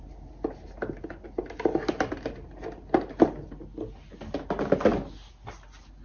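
An oracle card deck being taken out of its cardboard box and handled: irregular soft taps, clicks and rustles, busiest in the middle and thinning out after about five seconds.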